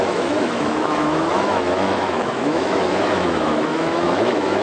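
Jet ski engine running under way, its pitch wavering up and down as the revs change, over a steady rushing noise.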